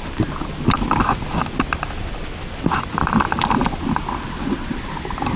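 Footsteps squelching over wet, muddy grass, with clothing and gear rustling and a few sharp clicks.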